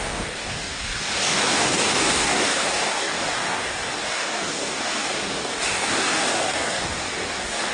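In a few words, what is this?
waves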